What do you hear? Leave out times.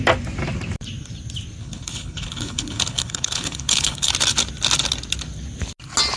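Hand kneading raw mutton pieces with spices in a steel bowl.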